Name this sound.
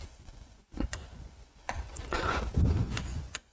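smartboard pen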